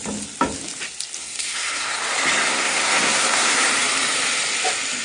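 A few clicks of a wooden spatula stirring dry toasted rice in a pan. Then chicken cooking juice is poured into the hot pan of rice and onion and hisses steadily as it hits the hot metal.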